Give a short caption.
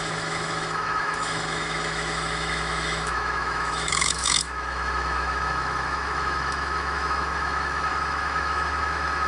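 Milling machine spindle running as a 3/16-inch drill bit cuts into a metal tube, a steady whir of motor and cutting.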